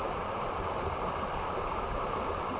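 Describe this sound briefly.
Rainwater runoff rushing over a small rocky cascade and weir in a swollen stream: a loud, steady rush of water.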